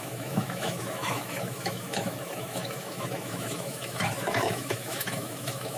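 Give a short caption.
Hot oil sizzling at a low, steady level as vegetable fritters (bakwan) deep-fry in a small metal pot.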